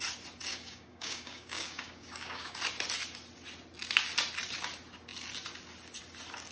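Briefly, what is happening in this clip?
Scissors snipping through a sheet of white paper in a run of short, irregular cuts as a round shape is cut out, with light rustling of the paper.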